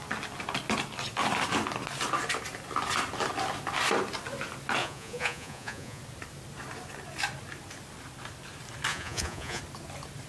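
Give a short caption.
Unboxing noise from a portable label maker's cardboard box, papers and accessories.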